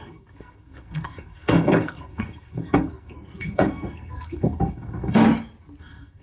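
A wine bottle being handled and opened: a string of short knocks, clicks and scrapes, with one sharper, louder knock about five and a half seconds in.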